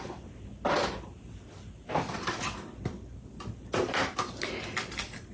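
Clear plastic cutting plates from a die-cutting machine being handled and separated on a desk: a few plastic knocks and short sliding rubs, the loudest about four seconds in.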